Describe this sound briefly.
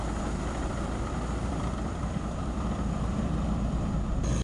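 Engine of a small tracked paddy tractor running steadily as it crawls through a wet rice field.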